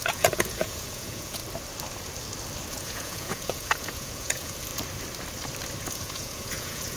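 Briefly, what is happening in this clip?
Small open wood fire crackling under a cooking pan: a faint steady hiss with scattered sharp pops.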